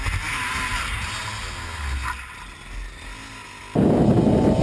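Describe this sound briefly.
Racing kart engine heard from the onboard camera, its pitch rising and falling as the throttle opens and closes through the corners.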